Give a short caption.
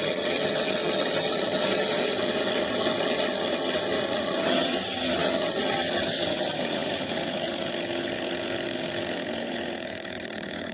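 Miniature single-cylinder, single-acting brass steam engine running fast on compressed air at 3 to 6 psi: a loud hiss of exhausting air over a high buzzing hum set by the engine's speed.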